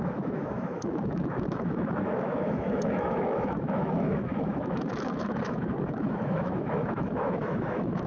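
Airliner engines running, a dense steady noise that swells slightly in the middle, with gusty wind buffeting the microphone.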